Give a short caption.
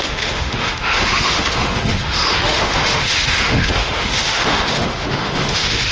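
Mountain bike ridden fast downhill on a slippery, leaf-covered dirt trail: steady wind buffeting on the microphone and tyres rolling through fallen leaves and dirt, with frequent rattles and knocks from the bike over bumps.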